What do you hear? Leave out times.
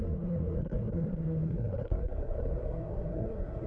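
Suzuki sportbike engine running at cruising speed, its note rising and falling slowly with the throttle and stepping abruptly a few times, heard over wind buffeting on the helmet camera's microphone.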